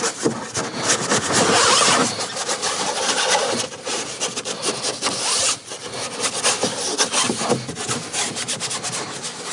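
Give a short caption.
Soft-bristle brush scrubbing a foam-covered plastic car door trim panel: a scratchy, wet scrub in quick back-and-forth strokes, stopping briefly now and then.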